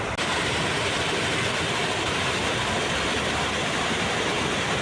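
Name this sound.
stream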